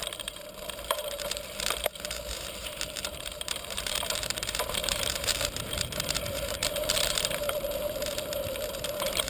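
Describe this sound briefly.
Orbea mountain bike rolling fast, heard from a camera mounted on the bike: steady tyre and riding noise with scattered knocks and rattles as it goes from asphalt onto a bumpy dirt trail.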